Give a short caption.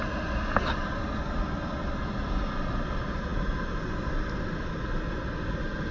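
Caterpillar C15 diesel engine of a Kenworth T800 boom truck running steadily to power the Altec crane's hydraulics, a low rumble with a few steady high tones over it.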